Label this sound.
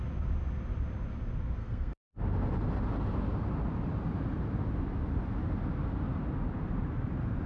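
background noise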